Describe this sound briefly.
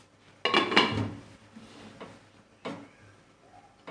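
Aluminium pressure cooker lid being put on.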